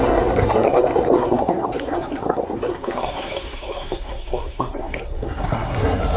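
Running water, a dense uneven churning that eases in the middle and builds again near the end.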